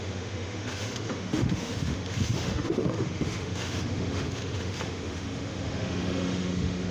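A clear plastic bag crinkling in irregular bursts as hands handle the packaged drive belt inside it, over a steady background hiss and low hum.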